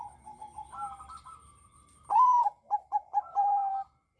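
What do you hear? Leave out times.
Male Bangkok-bred zebra dove (perkutut) cooing.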